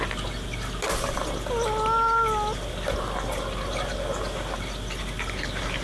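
A cat meows once, a short, nearly level call of about a second, roughly two seconds in. A sharp click comes just before it.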